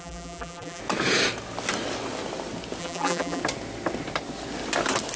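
Scattered plastic clicks and knocks from a Volvo XC90's automatic gear shifter assembly and console trim being handled, with a short scraping rustle about half a second in and a quick cluster of clicks near the end.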